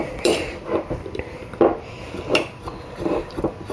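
Metal spoon stirring dried juniper berries and almond oil in a small glass jar, clinking against the glass several times.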